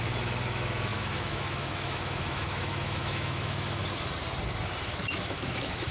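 Golf cart driving along a paved path, its small engine running with a steady low hum that grows louder about six seconds in.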